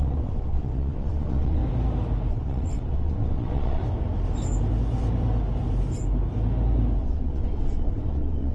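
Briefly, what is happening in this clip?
Heavy diesel truck's engine running with a steady low rumble, with frequent short rattles and clicks over it.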